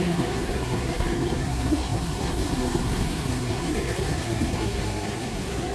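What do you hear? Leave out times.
A vehicle running steadily.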